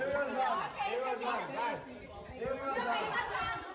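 Several people talking over one another: loud, excited group chatter with no single voice standing out.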